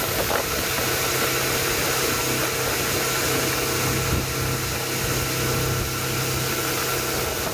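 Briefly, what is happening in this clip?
Motorboat running at steady cruising speed: a constant engine drone with water rushing along the hull and wind buffeting the microphone.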